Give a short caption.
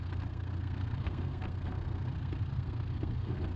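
Jodel DR1050 light aircraft's four-cylinder piston engine running at low power with the propeller turning, a steady drone while it taxis on a dirt strip.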